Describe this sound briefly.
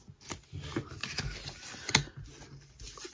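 A trading card being slid into a plastic card sleeve.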